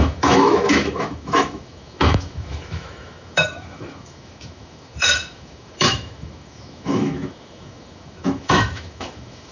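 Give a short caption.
A metal spoon clinking and scraping against a ceramic bowl and a metal pan while vegetables are spooned into a noodle bowl: a dozen or so separate knocks.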